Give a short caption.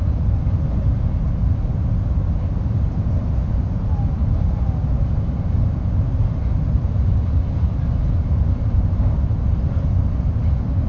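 Shinkansen train running, heard from the vestibule deck between cars.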